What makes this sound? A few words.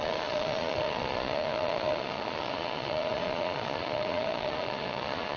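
rc excavator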